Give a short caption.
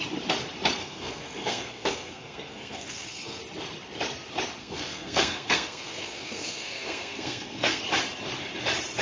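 Container wagons of a freight train rolling past at speed: repeated clatter of wheels over rail joints over a steady rumble, with brief high wheel squeals now and then.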